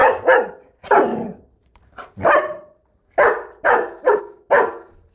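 German Shepherd dog barking: about eight loud, deep barks in uneven bursts, ending in a quick run of four.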